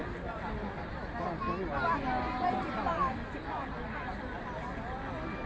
At the lake, A lot of people waiting for fireworks, Frogs sound, Very many people in the park, Please turn up the volume a little. Binaural recordings, Sony PCM D100+ Soundman OKM II